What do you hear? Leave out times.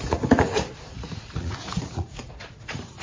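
A cardboard shipping box of books being opened by hand: repeated rustling, scraping and tearing of cardboard and packing, with several sharp knocks and thuds.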